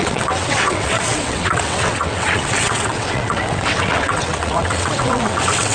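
Table tennis rally on an outdoor concrete table: a string of sharp clicks, one or two a second, as the ball is struck by the bats and bounces on the table. Faint voices of people nearby run under the clicks.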